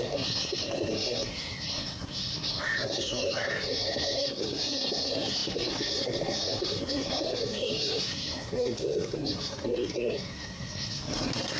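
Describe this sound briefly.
A flock of domestic pigeons cooing almost continuously.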